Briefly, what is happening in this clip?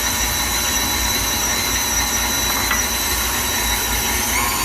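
KitchenAid stand mixer running, its motor whining steadily as the wire whip beats cake batter in a glass bowl.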